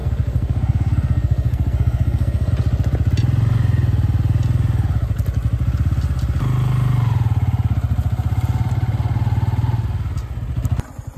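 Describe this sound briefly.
Motorcycle engine running steadily.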